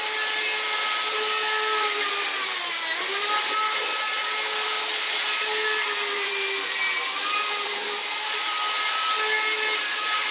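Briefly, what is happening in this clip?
A Ryobi handheld router running on a flattening sled, its bit cutting across the wood; its steady high whine sags in pitch several times as the bit takes load, and recovers between passes.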